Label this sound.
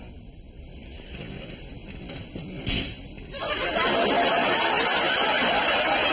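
audience laughter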